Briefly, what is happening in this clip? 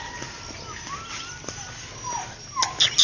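Dogs whining and yelping.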